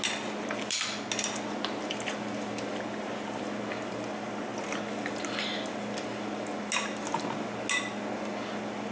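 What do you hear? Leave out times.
Metal kitchen tongs clicking and clinking against a ceramic casserole dish as raw chicken breasts coated in barbecue sauce are turned over: scattered short knocks with quiet gaps between them.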